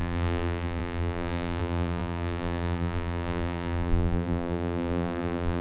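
Steady wind rush over a motorcycle rider's microphone at riding speed, with the KTM Duke 250's engine running faintly underneath.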